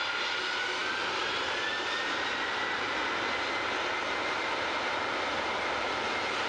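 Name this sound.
jet engine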